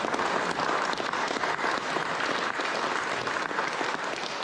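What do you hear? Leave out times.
Audience applauding: many hands clapping together, starting abruptly and holding steady.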